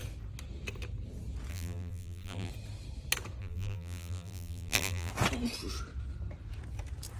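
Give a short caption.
Honda F23 four-cylinder engine turned over by hand with a ratchet on the crankshaft pulley bolt: scattered metallic clicks and knocks from the tool and the turning engine over a steady low hum. The engine is being cranked to check that it is not seized.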